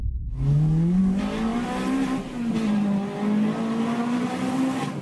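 A car engine accelerating hard: after a low rumble, its note rises steeply over about a second and a half, then holds high with small rises and dips.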